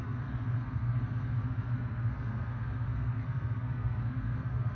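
A steady low mechanical hum, like a small motor running, holding unchanged throughout.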